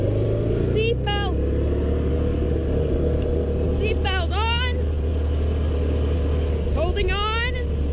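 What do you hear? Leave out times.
Side-by-side UTV engine running under load while driving in four-wheel drive, a steady low drone that steps up and down in pitch with the throttle.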